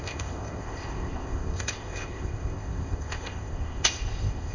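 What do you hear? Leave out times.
Light metallic clicks and scrapes of an Allen key working bolts into a metal plate on an aluminium frame upright, scattered and irregular.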